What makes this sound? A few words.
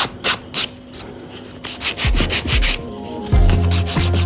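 nail file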